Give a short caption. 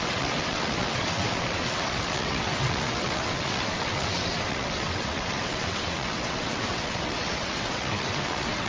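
Steady rain falling on corrugated roofing, an even hiss.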